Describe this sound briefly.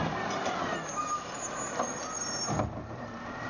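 Peterbilt 320 garbage truck with a Wayne Curbtender body running loud, its engine pitch sliding up and down, with short air-brake hisses.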